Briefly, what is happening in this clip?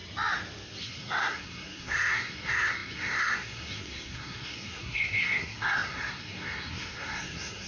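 Several birds calling at sunrise over a faint steady outdoor hum.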